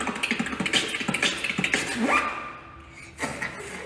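A man beatboxing: a fast run of mouth-made drum hits and clicks for about two seconds, then a rising sweep, then softer sounds with one more short burst near the end.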